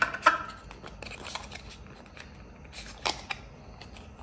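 Handling noise from a coiled USB charging cable and the cardboard phone box and its paper tray as the cable is put back in: a burst of sharp clicks and rustles at the start, a few light ticks, then a couple more clicks about three seconds in.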